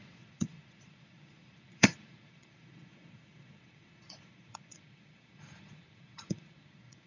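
Scattered clicks from a computer keyboard and mouse. There are a few quick keystrokes at the start, one sharper key press a little over one and a half seconds in, then sparse single clicks.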